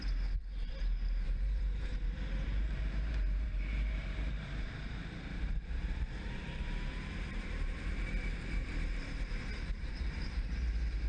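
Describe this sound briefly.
Go-kart engine running hard at racing speed, heard from on board the kart, its pitch sliding up and down as the kart brakes and accelerates through the corners.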